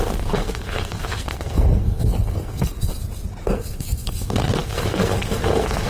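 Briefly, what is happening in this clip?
Blocks of gym chalk crunching and crumbling as hands squeeze and break them in a bed of loose chalk powder. Irregular sharp cracks come as pieces snap, with a dry gritty rustle between them.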